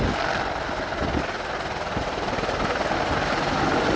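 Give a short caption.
AH-64E Apache attack helicopter in flight.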